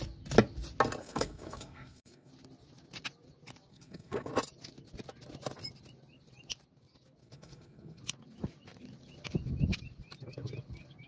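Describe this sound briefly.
Bonsai shears snipping and a root hook scraping through root-bound soil and fibrous roots: a string of irregular sharp clicks and scratches. Chickens call in the background.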